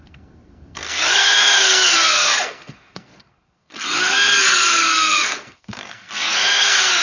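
Corded electric drill driving an insulation-anchor countersinking tool, run three times in bursts of about a second and a half. Each burst whines up to speed and winds down again, sinking plastic plate anchors to depth in mineral wool facade insulation boards.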